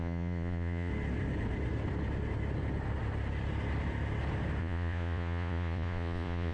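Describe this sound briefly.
Go-kart engine running hard on track, heard from the driver's helmet camera. Its note rises and falls as the kart comes off and back on the throttle.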